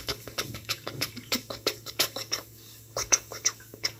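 Soft, irregular clicks and rustles of a hand holding and stroking a young ginger kitten on a fleece blanket, a few a second with a short lull near the middle, over a faint low hum.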